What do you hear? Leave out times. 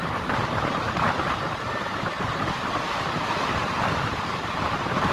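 Indian Railways passenger coach running at speed on the track, heard from the coach window: a steady rolling noise of wheels on rails with a constant irregular rattle and clatter.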